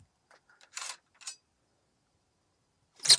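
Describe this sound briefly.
Steel ramrod clinking, scraping and rattling against the muzzle and bore of a muzzle-loading Enfield rifle musket as a paper cartridge is rammed down and the rod drawn back out. The sound comes as scattered short metallic clinks.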